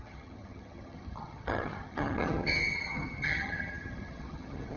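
Table tennis ball being served and rallied: a handful of sharp pings of the celluloid ball off the bats and the table, starting about one and a half seconds in and spaced about half a second apart, the later bounces ringing briefly.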